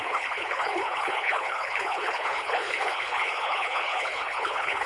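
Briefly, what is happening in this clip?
Steady sound of running, trickling water, going on without a break.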